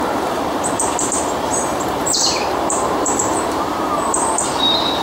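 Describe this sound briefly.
Small birds, coal tits among them, calling: thin, very high-pitched calls and short rapid trills, with a few notes sweeping downward, scattered irregularly over a steady background noise.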